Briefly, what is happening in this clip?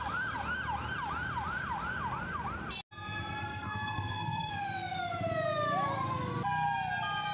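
Fire truck and ambulance sirens passing, several wailing sirens gliding up and down over one another.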